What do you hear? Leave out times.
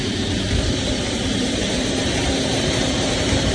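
Sawmill machinery running with a steady, even mechanical noise and a low hum.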